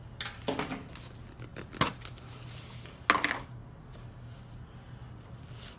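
A few brief handling noises, rustles and knocks, as a clear plastic tube container is handled and its cotton packing pulled out, the loudest about three seconds in, over a faint steady hum.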